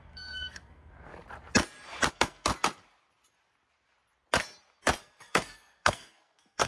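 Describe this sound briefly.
Handgun fired in rapid strings of sharp shots, usually two to six in quick succession, separated by short pauses as the shooter moves between positions.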